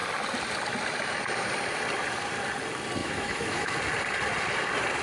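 Steady rush and slosh of shallow water churned by the knobby tyres of a four-wheel-drive power wheelchair driving through it, with one faint click about one and a half seconds in.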